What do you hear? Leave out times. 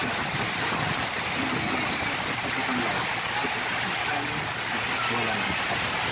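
Steady rush of water and motor noise aboard a moving open river cruise boat, with passengers' voices faint underneath.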